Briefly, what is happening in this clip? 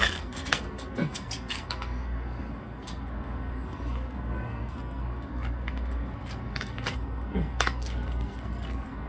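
Plastic shrink-wrap crinkling and rustling as it is pulled off a vinyl LP sleeve.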